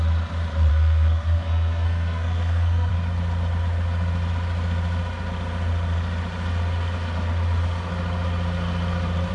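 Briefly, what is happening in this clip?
Diesel engine of a D31 crawler bulldozer running steadily while it pushes dirt.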